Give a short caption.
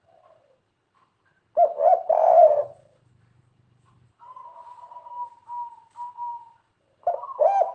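Spotted dove of the 'kuk 3' call type cooing.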